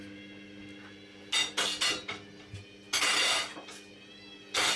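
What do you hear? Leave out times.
Hoover Dynamic front-loading washing machine turning its drum against a very unbalanced load.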